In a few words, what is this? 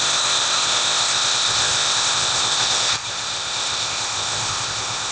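static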